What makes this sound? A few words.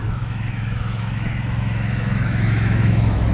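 vehicle engine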